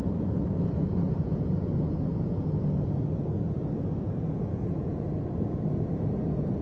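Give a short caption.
Mark VII ChoiceWash XT car wash dryer blowers running, heard from inside the car.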